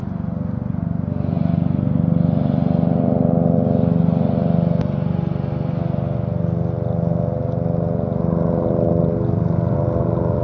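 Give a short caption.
Light helicopter flying overhead.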